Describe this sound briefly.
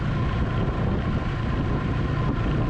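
Ski-Doo Expedition SE snowmobile running at a steady cruising speed, heard from on board, a steady whine above a low rumble that holds unchanged throughout.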